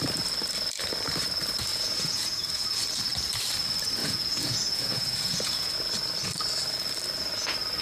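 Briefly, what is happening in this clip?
A steady high-pitched insect drone, with scattered scrapes and knocks from a hoe and gloved hands digging through loose soil.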